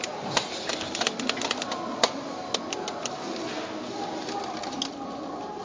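Irregular sharp clicks and clacks, about a dozen in a few seconds, from hard plastic and metal tools being handled at a shop display. Behind them is a steady hubbub of shop background noise.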